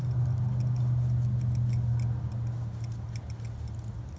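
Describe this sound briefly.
Thin metal double-pointed knitting needles clicking and tapping lightly against each other as stitches are knitted and purled, in small irregular ticks.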